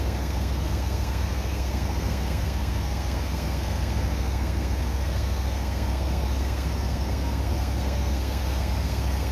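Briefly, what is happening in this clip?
Sand-unloading water pump's engine running steadily with a deep drone, mixed with the hiss and splash of water jets from hoses breaking up wet sand into slurry.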